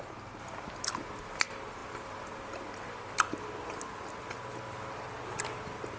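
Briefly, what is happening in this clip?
A person eating.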